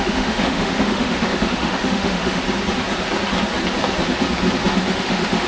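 Steady rumble of a Shay-hauled train rolling along the rails, heard from aboard a passenger car.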